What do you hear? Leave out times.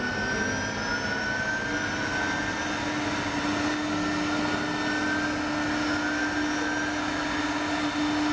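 Six-spindle CNC router running, a loud, steady mechanical noise with several held whine tones from its spindle motors.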